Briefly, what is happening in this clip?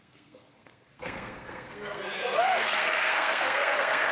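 Basketball game noise in an echoing gym: crowd voices and court sounds.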